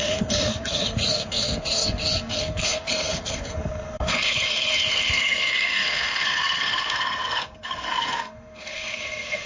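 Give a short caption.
A turning tool cutting a spinning wood spindle on a lathe, peeling off thick shavings.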